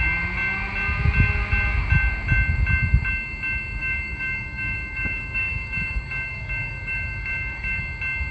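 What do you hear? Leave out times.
Approaching CSX freight train heard before it comes into view: a low rumble with a locomotive horn sounding in the distance.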